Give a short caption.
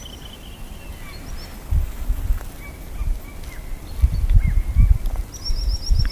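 Small birds calling faintly across open water.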